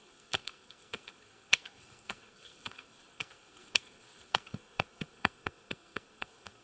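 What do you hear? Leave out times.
A short-handled digging tool chopping into dry, root-laced soil.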